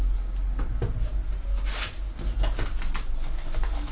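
Hands handling and opening a small cardboard trading-card box: scattered light knocks and rustles, with one sharper rustle about two seconds in, over a steady low hum.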